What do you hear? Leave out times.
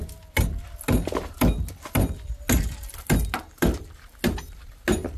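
A series of hard knocks or thuds.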